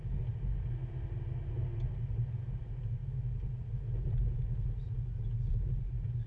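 Steady low rumble of a car driving along, heard from inside the cabin.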